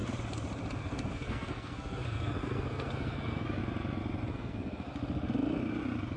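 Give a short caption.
KTM Freeride enduro motorcycle engine running at trail speed on dirt, its pitch rising and falling as the throttle opens and closes.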